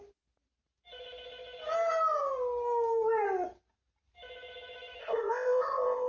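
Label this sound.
husky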